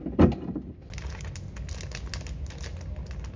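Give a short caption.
Irregular taps and knocks from things handled on a table.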